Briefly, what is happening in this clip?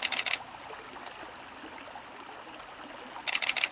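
A stream running steadily.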